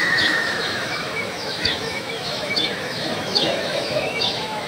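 Outdoor ambience with repeated short, high chirps, each falling in pitch, about two or three a second. A longer falling whistle comes in the first second.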